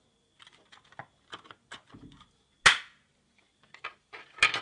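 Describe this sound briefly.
A knife blade pries apart the glued seam of a black plastic power-adapter case, giving a run of sharp, irregular cracks and clicks.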